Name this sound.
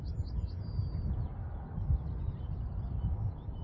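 bird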